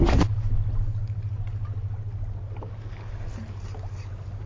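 A brief splash right at the start as a released speckled trout drops back into the water, then a steady low rumble of water and wind around a small drifting boat, with faint scattered ticks.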